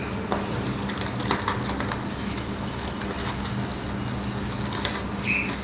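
Budgerigars in an aviary: scattered light clicks and taps, and one short high chirp near the end.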